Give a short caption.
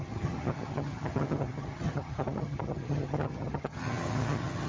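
Speedboat engine running at speed, heard from inside the canvas-covered cabin, with the hull slamming again and again on rough waves and wind on the microphone.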